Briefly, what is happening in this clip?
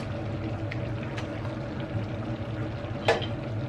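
Eating sounds from a person picking apart and sucking crab by hand: faint wet mouth clicks and smacks over a steady low hum.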